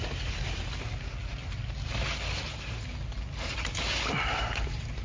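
Rustling and brushing of yardlong bean leaves and vines as they are handled during picking, louder in two stretches about two and four seconds in.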